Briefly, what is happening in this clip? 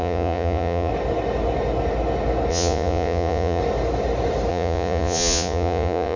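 Canadian Pacific diesel locomotives running with a steady, deep engine drone.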